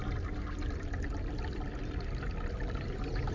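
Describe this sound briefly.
Water trickling steadily from a small stone-walled forest spring, with a few faint bird chirps above it.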